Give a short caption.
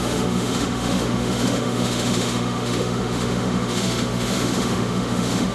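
Flipper Edge Max magnetic algae cleaner scraping algae off the inside of an acrylic aquarium wall, in faint irregular strokes as it is pushed back and forth. A steady low mechanical hum runs underneath throughout.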